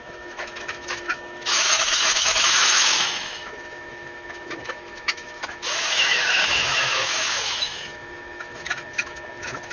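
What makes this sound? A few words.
arc welder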